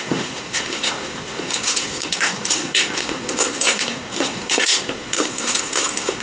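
Ice cubes being dropped into a plastic blender jar: a run of irregular clicks and clatters, the loudest about five seconds in.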